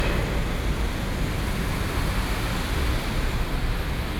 Taipei, Taiwan - The entrance to the MRT station